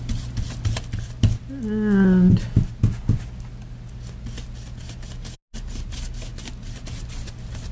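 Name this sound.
paintbrush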